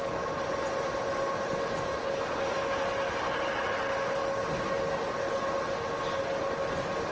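Yaskawa Motoman HC10DT collaborative robot arm moving under program control, its joint motors giving a steady whine of several tones over a hum.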